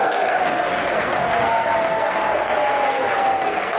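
Football crowd suddenly breaking into applause and cheering as a shot is dealt with at the goal, with long held shouts over the clapping.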